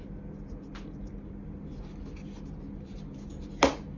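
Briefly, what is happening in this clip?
Hands handling the small plastic parts of a Rode Wireless Micro kit (transmitters, receiver and charging case) on a desk: a few light clicks and taps.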